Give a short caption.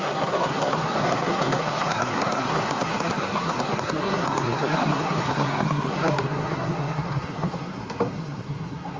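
Miniature steam locomotive, ELR 4-8-4 No.3, hauling a short rake of coaches past on the 10¼-inch-gauge track.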